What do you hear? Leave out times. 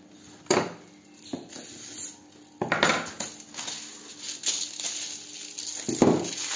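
Aluminium foil being handled: a few sharp rustles and knocks as foil is pulled and torn from the roll.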